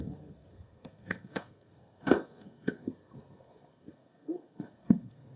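Computer keyboard being typed on: a dozen or so sharp key clicks at an uneven pace, with short pauses between runs.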